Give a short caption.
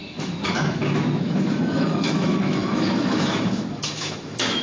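A 1967 Flohr-Otis elevator's sliding doors opening.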